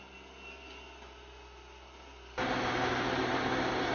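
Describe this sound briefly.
Hydraulic excavators' diesel engines running steadily.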